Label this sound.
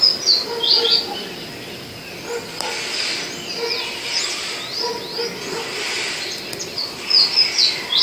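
bird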